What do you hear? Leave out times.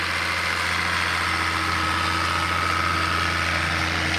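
Ursus 1604 tractor's six-cylinder diesel engine running as it pulls a stubble cultivator, with a strong steady drone.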